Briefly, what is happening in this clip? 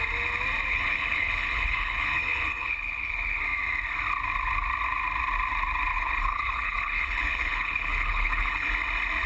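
Triumph Tiger Explorer adventure motorcycle riding a gravel track, its three-cylinder engine's pitch dipping and rising a few times with the throttle, under steady wind rumble on a camera mounted by the front wheel.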